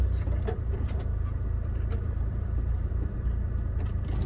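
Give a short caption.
Suzuki Jimny JB23's small three-cylinder turbo engine running at low speed off-road.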